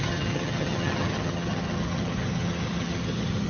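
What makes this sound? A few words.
diesel locomotive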